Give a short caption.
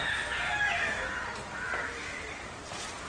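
A rooster crowing.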